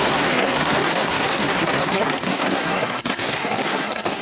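A long string of firecrackers going off in one rapid, unbroken crackle of bangs, with a few louder single bangs near the end.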